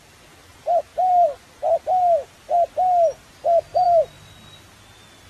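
Spotted dove cooing: four two-note phrases, each a short note followed by a longer one, about one phrase a second.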